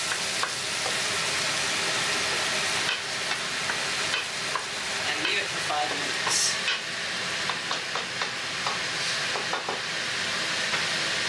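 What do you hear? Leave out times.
Curry paste and a green seasoning of garlic, ginger, cilantro and thyme sizzling and frying in hot oil in a metal pot, stirred and scraped around with a wooden spoon. The sizzle is loud and steady.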